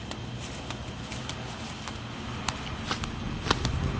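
Steady outdoor rumble and hiss on a handheld camcorder's microphone, with scattered sharp taps of footsteps on pavement that come more often and louder near the end.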